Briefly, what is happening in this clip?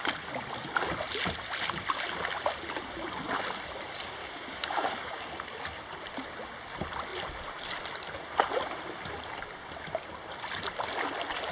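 River current flowing around a kayak.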